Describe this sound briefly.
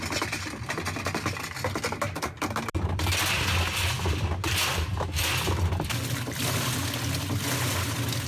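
Water rushing into the drum of a Whirlpool Cabrio top-load washing machine as it fills, loud and splashing.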